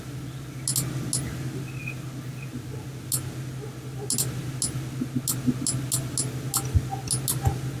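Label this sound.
computer mouse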